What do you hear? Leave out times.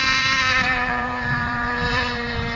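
Radio-controlled speedboat running at speed across a lake. Its motor makes a buzzing whine that slides up and down in pitch several times as the boat runs past and turns.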